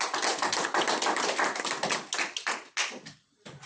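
A small audience clapping. The applause is dense for about three seconds, then thins to a few scattered claps and stops.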